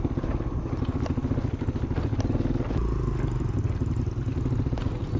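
Small motorcycle engine running steadily while riding a rough dirt forest track, with a few sharp knocks from the bumpy ground.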